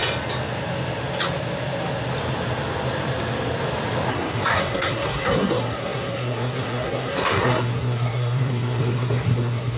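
Ceramic bowls and a metal spoon clinking, a handful of sharp clinks spread through, over a steady low kitchen hum.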